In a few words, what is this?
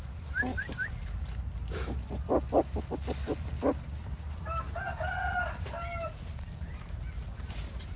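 rooster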